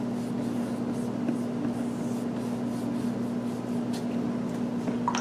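A paintbrush rubbing water-mixable oil paint onto a canvas in soft strokes, over a steady low hum. A few light clicks come near the end.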